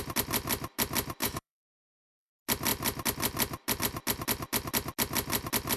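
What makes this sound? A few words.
typewriter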